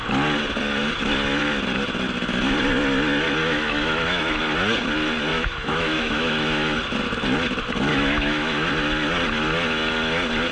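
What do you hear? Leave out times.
2016 Husqvarna TE250 two-stroke single-cylinder enduro engine being ridden. Its pitch climbs and drops again and again as the throttle opens and closes, with brief lulls between pulls.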